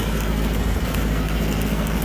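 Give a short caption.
Stick-welding arc crackling as a 3/32" 7016 low-hydrogen rod runs an uphill bead, over the steady running of a Lincoln Pipeliner 200D diesel engine-driven welder.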